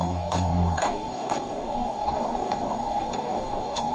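Utensils clicking and clinking against a ceramic rice bowl as food is mixed and scooped, in short scattered taps. A man's brief low hum in the first second.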